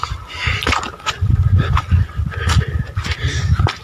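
Wind rumbling on the microphone of a hand-held camera, with footsteps on grassy ground at a walking pace.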